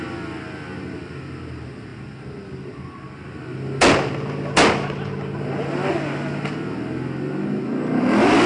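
Car engines idling and being revved, with two loud sharp bangs about a second apart in the middle, and a rev rising near the end.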